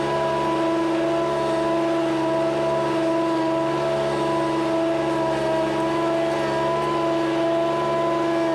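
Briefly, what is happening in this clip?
Small petrol engine of lawn-care equipment running steadily at constant speed, a loud, unchanging hum.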